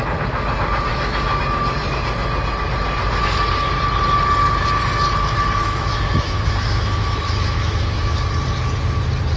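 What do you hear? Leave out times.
BNSF coal train's hopper cars rolling past: a steady rumble of steel wheels on rail with a thin, steady high whine over it and an occasional sharp knock.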